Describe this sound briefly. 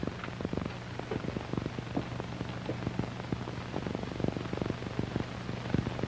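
Steady hiss and crackle of an old 1940s film soundtrack with a low steady hum. Scattered faint clicks and knocks run through it, with no speech.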